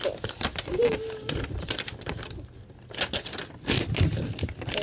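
Sheet of paper rustling and crinkling as it is handled and creased into a paper airplane, a run of short crackles with the sharpest about four seconds in.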